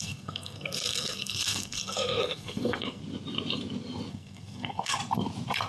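A bite into a flaky puff-pastry Greggs cheese and onion bake, the pastry crackling about half a second in, followed by chewing with scattered soft crunches.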